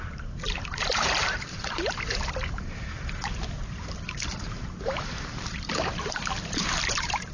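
A hooked fish splashing and thrashing at the water's surface beside an inflatable boat, in a string of short, irregular splashes.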